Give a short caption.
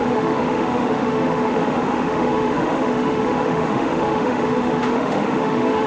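Steady machine drone of a CO2 laser engraver setup running a test burn, dominated by the water chiller, which is kind of loud, with the air assist and exhaust fan.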